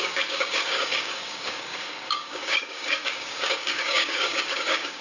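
Thick onion, tomato and coconut masala sizzling in a pressure cooker on high flame while a metal spatula stirs and scrapes through it in repeated strokes. A sharp knock comes near the end.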